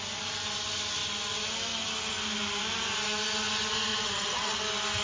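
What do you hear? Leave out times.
SJRC F11 4K Pro quadcopter's brushless motors and propellers buzzing as it hovers low and comes down onto the grass, growing louder as it nears, its pitch wavering a little with the throttle.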